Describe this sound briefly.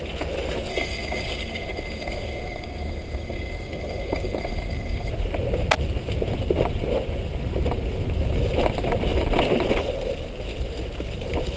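Mountain bike riding noise.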